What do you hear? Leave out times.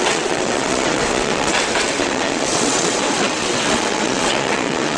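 New York City subway train pulling out of the station. The traction motors' whine rises steadily in pitch as it accelerates, over loud rail noise with the clickety-clack of wheels crossing rail joints.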